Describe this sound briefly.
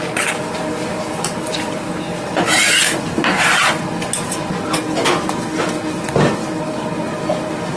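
Kitchen utensils scraping and clinking during food preparation.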